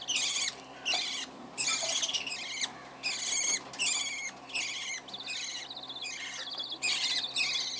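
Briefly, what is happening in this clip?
Budgerigars chirping.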